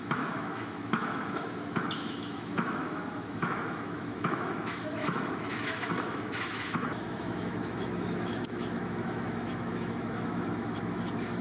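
Grilled chicken being knocked off metal kebab skewers into a large aluminium tray: a thud with a short clatter about every second. From about seven seconds in the knocks stop and a steady low hum is left.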